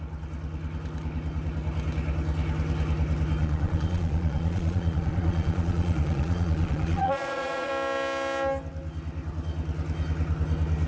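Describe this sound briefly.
Diesel freight locomotive approaching, its engine rumble growing steadily louder as it nears.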